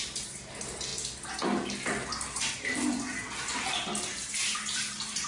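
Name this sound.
pouring water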